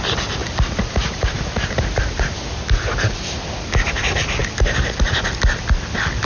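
Stylus writing on an iPad's glass screen: faint, irregular light taps, several a second, with soft scratching between strokes.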